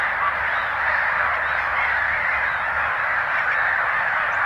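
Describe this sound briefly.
Gull breeding colony calling all at once in a dense, unbroken chorus, including the display calls of Mediterranean gulls.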